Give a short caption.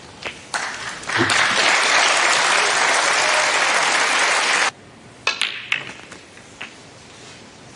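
Snooker balls clicking as shots are played.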